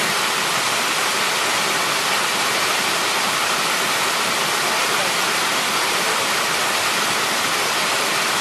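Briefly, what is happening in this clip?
Bigar waterfall: many thin streams of water falling from a mossy rock overhang and splashing into a pool, a steady rush that is bright and hissing with little low rumble.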